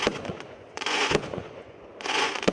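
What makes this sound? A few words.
firework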